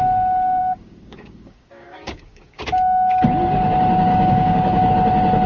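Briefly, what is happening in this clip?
A 2003–04 Mustang Cobra's supercharged 4.6 L V8 being cranked by the starter in two long tries, with a steady high whine, and never catching. It is a no-start traced to a failed fuel supply with no fuel pressure. A few clicks and knocks from the door and key come first.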